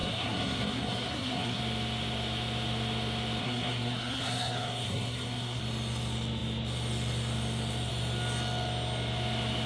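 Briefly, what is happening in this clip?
Table saw running steadily, its blade set just over 1/8 inch high cutting shallow kerfs in half-inch MDF to form beadboard.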